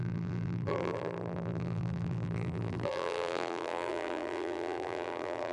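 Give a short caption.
Amtrak Pacific Surfliner train approaching with its chime horn sounding over the diesel engine.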